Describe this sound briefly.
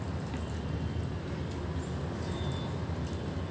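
Eating by hand: fingers mixing rice and dal, and chewing, heard as small squishes and scattered clicks over a steady low background rumble.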